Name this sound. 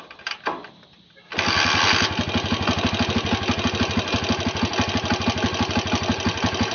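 motorcycle engine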